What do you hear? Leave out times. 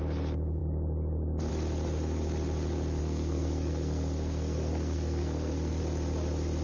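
Passenger ferry's engine running steadily with an even, low drone, heard from on board.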